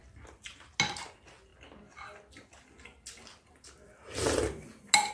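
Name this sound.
spoon and bowl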